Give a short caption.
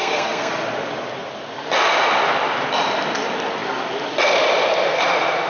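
Stock-sport stocks thrown along an indoor summer court: each lands with a thud and slides away with a long rushing scrape.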